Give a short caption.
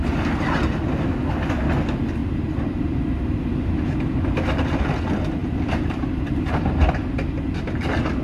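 Heavy scrap-yard machines, a material handler and an excavator, working a pile of scrap metal: a steady diesel engine rumble with frequent irregular clanks and crunches of metal.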